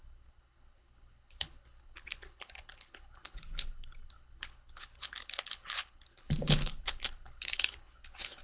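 Weiss Schwarz trading cards being handled: a quick, irregular run of clicks and rustles as cards are flipped through and slid against one another, with a louder rustle and knock about six and a half seconds in.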